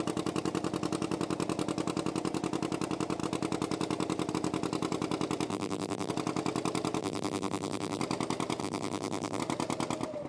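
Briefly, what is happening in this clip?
Antique John Deere tractor engine running hard under load while pulling a weight-transfer sled, its exhaust beating in a steady, even pulse.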